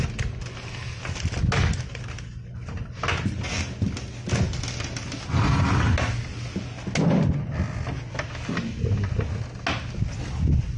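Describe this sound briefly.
Irregular hard plastic clicks, taps and knocks from handling a chrome Mercedes star emblem and a plastic diamond-pattern grille as the emblem is pressed and fitted into place.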